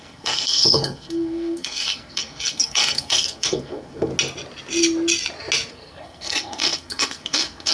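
A knife scraping the skin off a white radish in repeated short strokes, which quicken to about three a second near the end.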